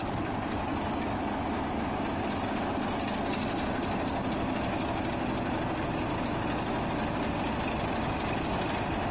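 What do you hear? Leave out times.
BR Class 26 diesel locomotive's Sulzer six-cylinder engine running steadily as the locomotive moves slowly past.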